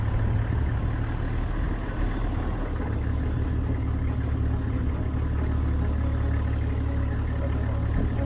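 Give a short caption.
A 4x4 vehicle's engine running with a steady low rumble, with the noise of the vehicle rolling slowly along a bush track, heard from the vehicle itself.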